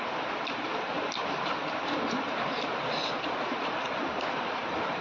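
A person chewing food close to the microphone: a few scattered, faint mouth clicks and smacks over a steady hiss.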